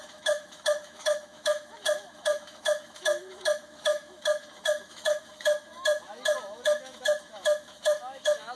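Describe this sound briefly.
Old black desi single-cylinder slow-speed diesel engine running under load, driving a flour mill.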